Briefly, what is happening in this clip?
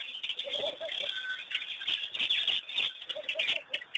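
Waterhole ambience: small birds chirping and twittering over many short clicks and taps.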